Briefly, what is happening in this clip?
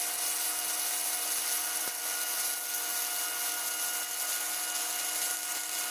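Arc welding with a stick electrode on steel.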